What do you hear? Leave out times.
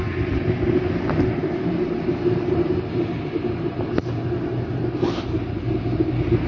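Steady low mechanical hum and rumble.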